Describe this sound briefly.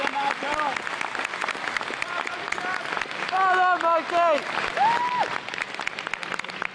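Audience clapping and cheering, with shouted calls rising over the claps.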